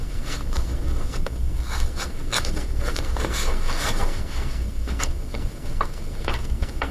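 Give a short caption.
Wood-carving knife blade pushed and drawn through the edge of a sheet of printer paper: intermittent faint scratching and paper rustling as the edge catches and tears at the paper rather than slicing cleanly, a sign that the edge is not yet sharp and needs work.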